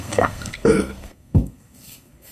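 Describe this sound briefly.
Close-up drinking sounds.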